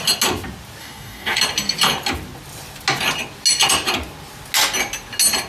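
Ratchet wrench clicking in uneven strokes as it turns the 22 mm forcing bolt of a C-clamp ball joint press, pushing the old ball joint out through the control arm. One sharper metallic click stands out about three-quarters of the way through.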